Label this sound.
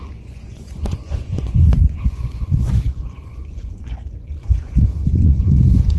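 wind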